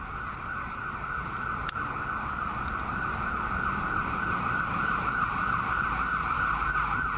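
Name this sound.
siren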